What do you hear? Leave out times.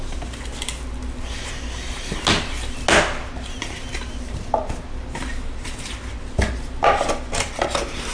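Handling of a cardboard trading-card box and plastic card holders: the lid is lifted off and cards in clear plastic cases are taken out and set down on a table, giving about nine scattered light taps and knocks.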